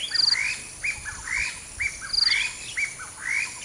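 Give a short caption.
Birds chirping and calling.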